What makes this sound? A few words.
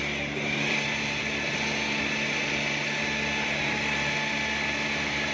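motor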